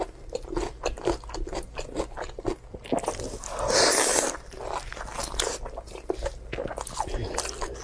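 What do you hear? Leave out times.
A person biting and chewing sauce-coated braised pork: a steady run of smacking mouth clicks, with several louder, longer bites spaced through.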